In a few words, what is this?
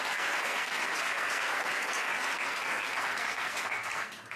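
audience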